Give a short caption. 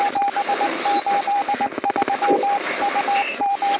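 Morse code beeps: a single steady tone keyed on and off in short and long pieces, over hissing, crackling radio static.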